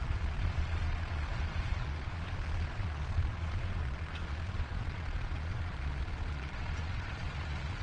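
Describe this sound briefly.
Vintage David Brown and Massey Ferguson tractor engines running steadily as the tractors pull ploughs.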